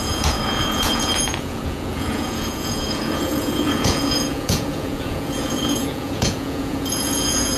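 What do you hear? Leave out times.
Hand hammer striking a red-hot steel bolo blank on a cylindrical steel post anvil during forging. The sharp strikes come singly and irregularly.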